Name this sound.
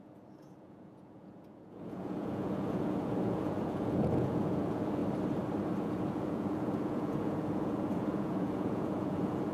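car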